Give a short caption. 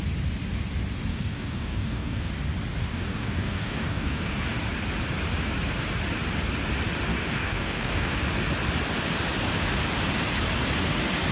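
Steady rushing of water pouring over a concrete dam spillway, with a low rumble underneath.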